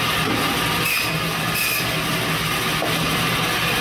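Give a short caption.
Biro Model 55 meat band saw running with a steady hum.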